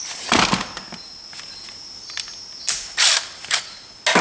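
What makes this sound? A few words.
impact driver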